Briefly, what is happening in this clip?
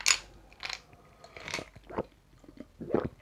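Close-up gulping and swallowing of a strongly carbonated barley soda from a glass of ice: a long run of separate gulps and wet mouth sounds.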